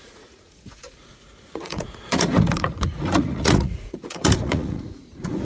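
Handling noises inside a truck cab: after a quiet start, a run of knocks, clicks and rustling begins about two seconds in, with sharper knocks near the middle and a loud one at the end.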